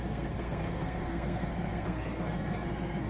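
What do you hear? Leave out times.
Diesel train engine running steadily, a low even hum, while the train moves slowly along a station platform.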